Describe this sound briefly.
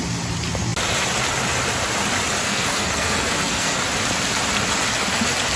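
A thin stream of water pouring down an earthen rice-terrace bank into a flooded paddy.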